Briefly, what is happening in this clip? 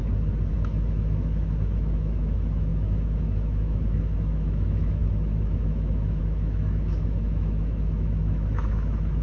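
Komatsu PC210 excavator's diesel engine running steadily, heard from inside the cab, with a few faint clicks over the rumble.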